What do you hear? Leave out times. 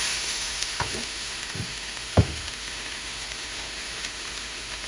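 Shrimp and ashitaba greens sizzling in a steel wok as a wooden spatula stirs and scrapes them, with a few sharp clacks of the spatula against the wok.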